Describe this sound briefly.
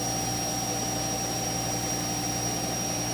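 CNC router running: a loud, steady machine hum and noise with a fixed high-pitched whine, unchanging throughout.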